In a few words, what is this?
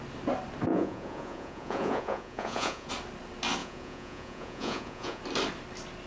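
knocks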